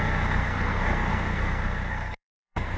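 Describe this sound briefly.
Narrowboat's diesel engine running steadily at low revs, an even low chug.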